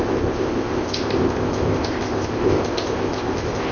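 Steady background hiss, like a distantly running tap or room noise, with a faint click about a second in.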